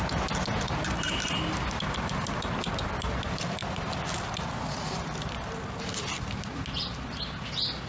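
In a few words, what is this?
tweezers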